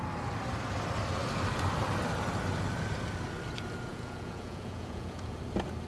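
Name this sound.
car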